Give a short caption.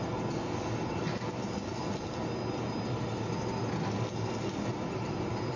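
Automated pizza shrink-wrapping machine and its infeed conveyor running: a loud, steady mechanical noise with a low hum and occasional faint clicks.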